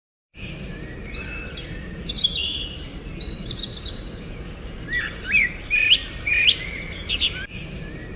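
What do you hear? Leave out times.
Birdsong ambience.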